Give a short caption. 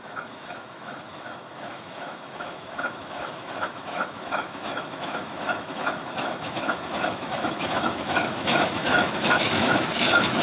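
ChME3 diesel shunting locomotive passing close at low speed, its six-cylinder diesel engine running with a steady rhythmic beat.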